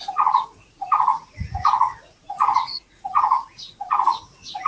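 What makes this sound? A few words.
bird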